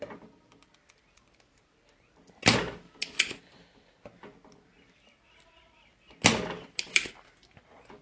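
Spring-loaded solder sucker (desoldering pump) firing twice, about four seconds apart: each a sharp snap with a lighter click a moment after it, as molten solder is sucked off the pins of the circuit-board push-button switches being removed.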